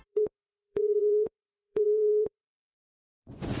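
Telephone busy-signal tone: a brief beep, then two half-second beeps one second apart, all at the same steady pitch with silence between them.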